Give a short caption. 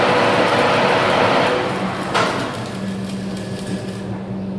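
Electric arc welding on a steel frame.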